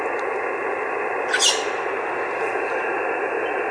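HF ham radio transceiver receiving on 20 metre single sideband, its speaker giving a steady band-noise hiss with no clear voice; a weak station is down in the noise. About one and a half seconds in, a brief sharp chirp cuts through.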